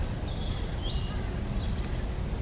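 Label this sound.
bird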